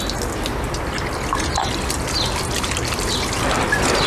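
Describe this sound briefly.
Water trickling from an outdoor tap into a white pot as it is rinsed by hand, with birds chirping.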